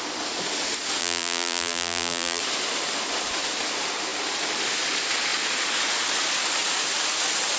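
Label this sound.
dam spillway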